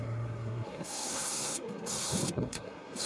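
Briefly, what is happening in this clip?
Power drill run in five short bursts with a motor whine, fastening a hook to a boat's cabin wall.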